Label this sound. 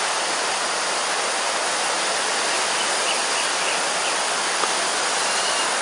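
insects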